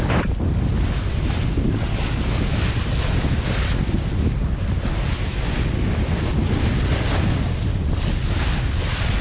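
Wind buffeting the microphone over the rush and splash of a sailing yacht's bow wave along its hull, the spray hissing up in irregular surges.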